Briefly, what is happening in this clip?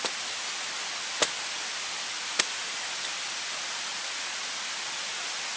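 Steady hiss with four sharp snaps of stems or twigs being handled.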